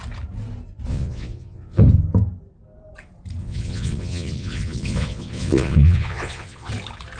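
Tap water running into a steel kitchen sink and splashing around a soapy kadhai, starting about three seconds in. A sharp knock just before that, and two more close together later, as the pan is handled in the sink.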